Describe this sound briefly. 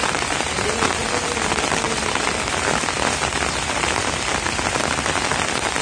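Steady rain falling, an even hiss of countless small drop impacts on the ground and nearby surfaces.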